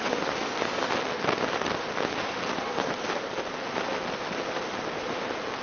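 Swarm of honeybees buzzing close by: a dense, steady hiss with a faint hum under it, and a few louder rustles.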